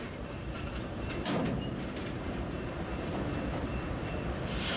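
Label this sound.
freight train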